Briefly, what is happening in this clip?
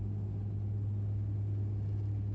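Bombardier Dash 8 Q400 turboprop heard from inside the cabin on takeoff: a loud, steady propeller drone.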